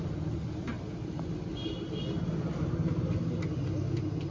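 Puris deep-frying in a large kadhai of hot oil, over a steady low rumble, with a few sharp clicks near the end.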